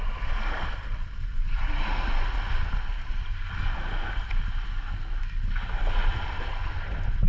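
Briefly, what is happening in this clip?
Wind rumbling on the microphone.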